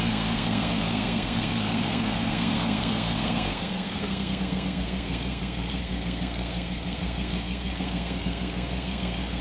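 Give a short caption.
Circular sawmill running, its large head saw cutting through a log.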